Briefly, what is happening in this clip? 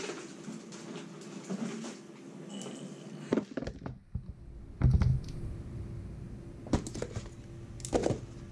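Plastic and metal parts of an RC rock crawler kit being handled and set down on a desk: scattered knocks and clatters.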